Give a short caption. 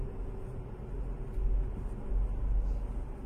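Steady low rumble of engine and tyre noise inside a moving car's cabin. It swells a little at times, with a few faint clicks.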